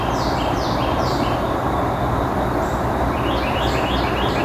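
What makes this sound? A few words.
songbird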